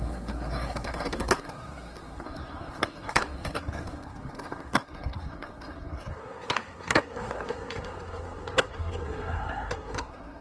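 Skateboard wheels rolling on concrete, broken by a series of sharp clacks as the tail pops and the board lands.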